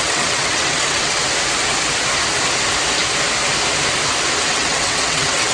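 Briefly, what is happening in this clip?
Steady, even hiss, strongest in the high range, with no distinct events.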